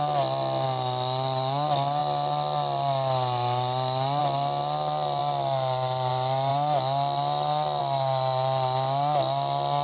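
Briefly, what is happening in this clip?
A 58cc two-stroke chainsaw running at high revs under load.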